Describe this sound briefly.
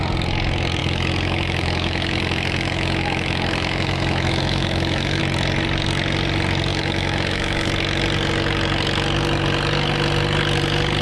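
Farmall M tractor's four-cylinder engine working hard under load while pulling a weight-transfer sled at walking pace. It is a steady drone that grows louder over the course of the pull.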